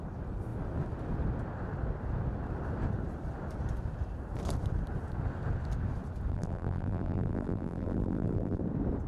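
Wind buffeting an outdoor microphone: a steady low rumble with no voices, and one sharp click about four and a half seconds in.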